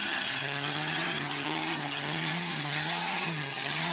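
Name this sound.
car engine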